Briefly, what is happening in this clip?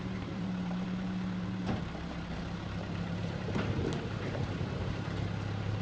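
JCB 3CX backhoe loader's four-cylinder diesel engine running under work, its note shifting as the loader lifts its front bucket and moves, with scattered metallic knocks.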